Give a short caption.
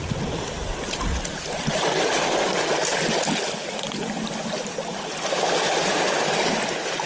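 Shallow seawater sloshing and splashing, swelling louder several times.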